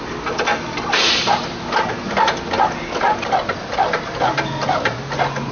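Hydraulic shop press being pumped in steady strokes, about two or three clicks and creaks a second, as its ram presses a new bushing into a steel lower control arm.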